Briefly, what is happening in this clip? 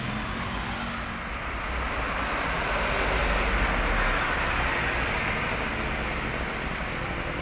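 Street traffic.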